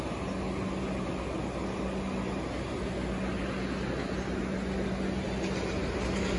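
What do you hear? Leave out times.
Two New York City subway trains of R62 and R62A cars running on an elevated line.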